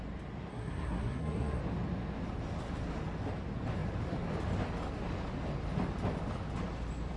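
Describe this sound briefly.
Manyosen tram running along street track, heard from aboard: a steady rumble of wheels and running gear with occasional sharp clacks over the rails.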